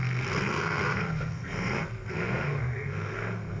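Demolition-derby car engines revving hard, their pitch climbing and falling again and again over a steady rushing background noise.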